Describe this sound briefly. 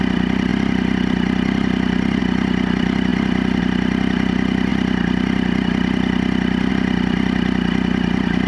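Motorcycle engine heard from a camera mounted on the bike.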